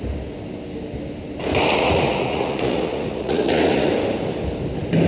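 Sharp knocks of a squash ball off racket and court walls as a rally starts, a few spaced hits with the loudest near the end.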